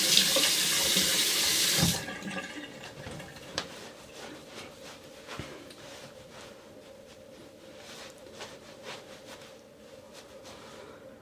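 Bathroom sink tap running as the face is rinsed after a shave. The water cuts off about two seconds in, leaving only faint soft sounds.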